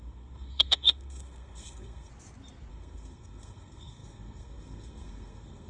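A cat pushing through dry leaves and twigs under a hedge: rustling, with three sharp crackles close together about half a second in, then scattered faint ticks.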